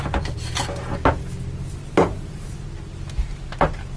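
Handling noise from a plastic heat gun and its cord: four or five sharp clicks and knocks, the loudest about two seconds in, with the heat gun not yet switched on. A low steady hum runs underneath.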